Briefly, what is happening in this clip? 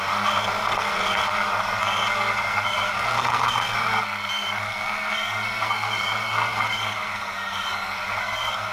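Quanum Nova quadcopter's brushless motors and propellers whining steadily close to the mic, the pitch wavering up and down as the throttle changes, over a rushing air noise. A faint high beep repeats evenly throughout.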